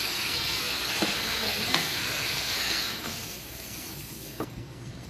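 Water spraying from a pet-wash hose sprayer onto a dog, a steady hiss that stops about three seconds in. A single click follows near the end.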